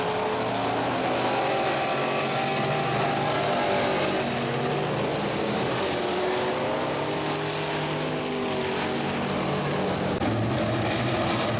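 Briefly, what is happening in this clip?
Several dirt-track street stock race cars' V8 engines running hard on the oval, their engine notes rising and falling over and over as the cars lap.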